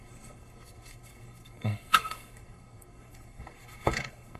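Thermal camera on its stand being set down and positioned over the board holder on the workbench: a few hard knocks and clunks, the sharpest just after two seconds in and another about four seconds in.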